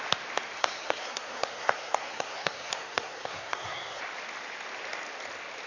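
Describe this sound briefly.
Large audience applauding.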